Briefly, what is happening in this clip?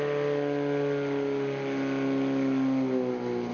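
Portable fire pump engine running hard at high revs, feeding the attack hoses.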